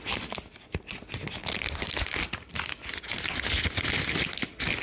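Packaging of a diamond-painting tool kit crinkling as it is handled and opened, in irregular crackles, busiest from about two seconds in.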